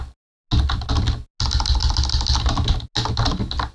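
Typing on a computer keyboard: rapid runs of keystrokes in about four bursts, with short pauses between them.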